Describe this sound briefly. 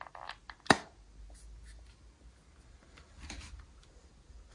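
Motorola RAZR (2020) folding phone flipped open and shut, its geared hinge and metal plates clicking and grinding in short runs.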